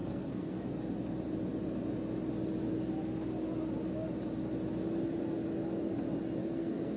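JCB backhoe loader's diesel engine running steadily while its bucket pushes against a crashed pickup truck: a loud, even drone with one constant tone over it.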